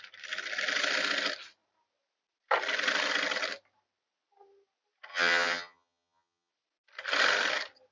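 Sewing machine stitching in four short runs with pauses between, the first the longest. The runs stitch readymade piping onto a blouse around a curved edge, the fabric being turned between runs.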